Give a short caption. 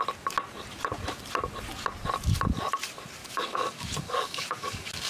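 Garlic cloves being crushed with a heavy block on a grinding slab.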